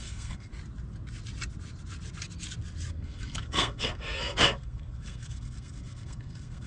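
Hands handling a thin old rubber gasket and its replacement: light rubbing and rustling, with two louder scrapes a little past halfway.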